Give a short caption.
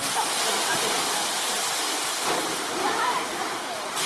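Steady rush of running water, with people's voices faint in the background.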